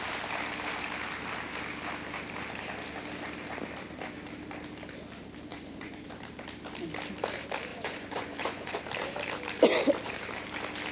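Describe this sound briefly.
Audience applauding: a steady patter of many hands clapping.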